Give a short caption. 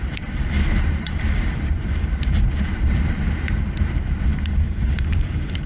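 Strong gusting wind buffeting a helmet-mounted microphone: a heavy low rumble with hissing gusts that swell and fade several times.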